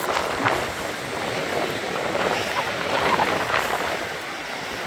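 Wind buffeting the microphone over the wash of ocean surf on the beach, the noise swelling and easing.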